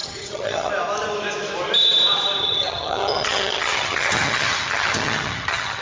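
Echoing sounds of a basketball game in a large indoor hall: players' voices, one short, steady referee's whistle about one and a half seconds in, and a basketball knocking on the hardwood floor in the last couple of seconds.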